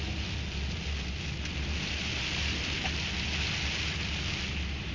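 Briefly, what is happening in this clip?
Steady flight-deck noise of a Boeing 777 in flight on approach.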